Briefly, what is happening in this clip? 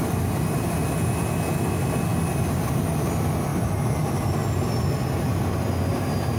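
Cabin noise inside a Cessna Citation XLS business jet on final approach: a steady, loud rumble of airflow and its twin turbofan engines.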